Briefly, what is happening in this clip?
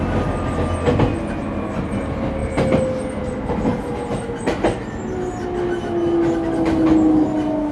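Interior running sound of a JR 209-0 series EMU motor car, unrefurbished with its original inverter and traction motors. A steady run gives way to sharp wheel clacks over rail joints.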